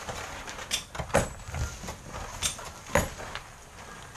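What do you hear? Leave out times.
Long bamboo poles scraping and knocking against a sand-and-stone cliff face.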